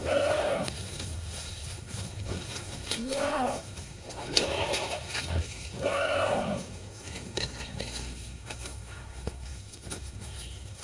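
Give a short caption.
Goats bleating.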